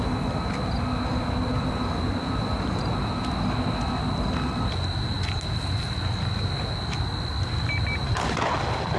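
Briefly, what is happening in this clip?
Several sharp bangs over a steady low rumble.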